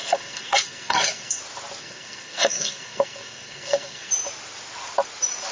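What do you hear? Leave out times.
Heavy cleaver chopping a root on a thick wooden chopping board: irregular sharp knocks, some single and some in quick runs.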